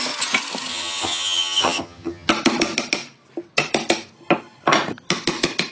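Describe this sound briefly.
Woodworking tool sounds.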